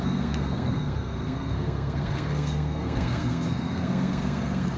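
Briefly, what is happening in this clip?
City transit bus engine running while under way, its pitch rising and falling as the bus speeds up and slows. It turns quieter later on.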